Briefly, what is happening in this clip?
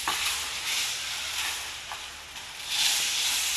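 Long steel rebar rods scraping as they are dragged over one another out of a pile, a hissing scrape that swells and fades.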